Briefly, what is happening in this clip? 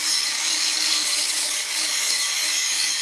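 Angle grinder running under load against a metal bracket, grinding away material for clearance so the bracket can sit flat.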